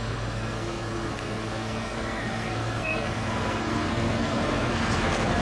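Road traffic dominated by an approaching double-decker bus: a steady low engine drone that grows gradually louder as the bus nears, with a short loud burst right at the end.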